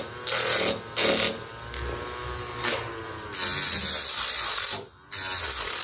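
Small hobby motor spinning a plastic bottle-cap disc that is pressed in short bursts against the edge of a wooden block, scraping loudly each time it touches and running more quietly between touches. There are several brief scrapes at first and a longer one about three and a half seconds in.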